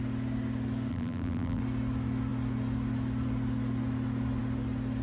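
A steady low hum, a few unchanging deep tones over faint noise, from a running machine.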